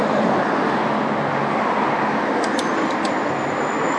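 Steady street traffic and road noise during a bicycle ride, with a few faint clicks about three seconds in.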